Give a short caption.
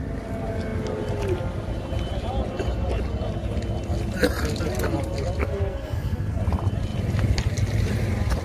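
Wind rumble on the microphone over the chatter of a busy livestock market, with faint drawn-out lowing from Friesian-cross calves, some calls falling in pitch.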